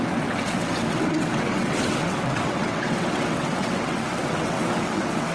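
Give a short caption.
Large planetary stand mixer running steadily, its beater churning a thick green bean paste in a steel bowl.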